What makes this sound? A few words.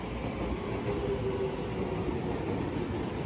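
train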